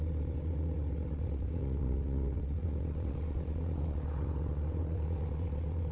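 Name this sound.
car engine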